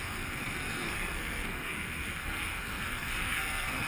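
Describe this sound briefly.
Wind rumbling on the microphone of a camera moving fast downhill, with the hiss of snow under the rider's board or skis swelling and fading as the turns are carved through powder.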